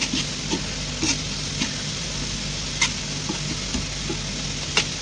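Sliced onions frying in oil in a nonstick pan, sizzling steadily as they are stirred, with irregular sharp clicks from the stirring. A steady low hum runs underneath.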